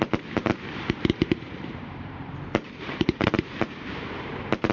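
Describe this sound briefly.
Multi-shot consumer firework cake firing: a rapid, irregular volley of shots and aerial bursts over a steady crackle.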